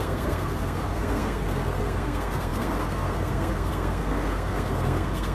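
Black watercolor pencil scratching and rubbing on textured watercolor paper as dark shadow areas are shaded in, over a steady low hum.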